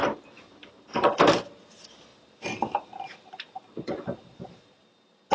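Crockery knocking and clinking on a hard kitchen counter: a handful of separate short knocks and clatters, the loudest just before the end.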